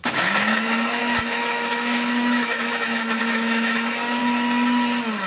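Electric mixer grinder running at full speed, grinding dry biscuits to powder in its steel jar. The motor whirs up quickly about a quarter-second in, holds a steady high hum with a rattling hiss from the grinding, then winds down near the end.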